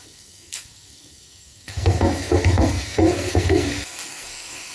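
Wet Indian ringneck parakeet flapping its wings and shaking water from its feathers in a rattling flurry of about two seconds, after two short clicks. A faint steady hiss follows.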